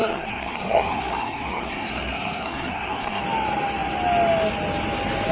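Emergency vehicle siren wailing, its pitch sliding slowly down and back up, each sweep taking a couple of seconds, alongside a steady held tone.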